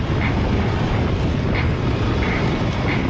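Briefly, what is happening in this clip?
Yerf-Dog go-kart's 390 cc Honda single-cylinder engine running steadily at speed over a dirt track, with dense rough noise and scattered light clicks and rattles.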